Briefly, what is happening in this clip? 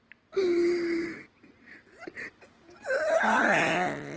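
Wheezing, breathless fits of laughter from a person.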